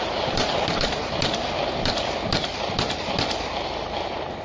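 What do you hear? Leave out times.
Rifle fire from several shooters, sharp shots echoing off the surroundings.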